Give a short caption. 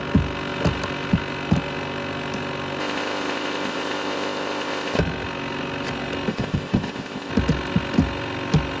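Laptop cooling fan and hard drive running.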